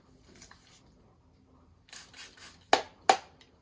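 A brief rustle, then two sharp clicks close together about three seconds in, from small objects being handled.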